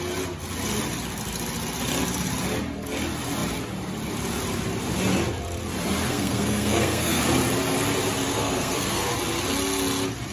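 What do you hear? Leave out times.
Demolition-derby pickup truck engines revving up and easing off over and over as the trucks ram one another, with a sharp crash every so often.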